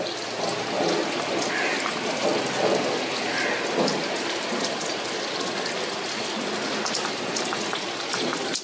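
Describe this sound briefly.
Rain falling, with many scattered drops tapping sharply close to the microphone over a steady hiss.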